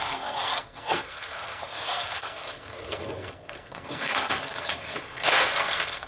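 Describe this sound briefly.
Rustling and rubbing of plastic craft boxes and packaging being handled, with a few sharp clicks and knocks.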